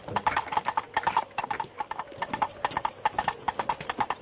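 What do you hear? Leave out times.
Footsteps of several people walking on a concrete path.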